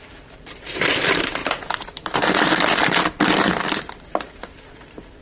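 Plastic snack wrappers crinkling as packets are handled and set on a shelf, in two bouts about half a second in and from one and a half to three and a half seconds in, followed by a few light taps.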